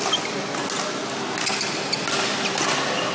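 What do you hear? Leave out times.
Badminton rally.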